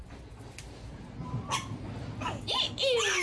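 High-pitched vocal squeals, each falling in pitch, starting about two seconds in and loud.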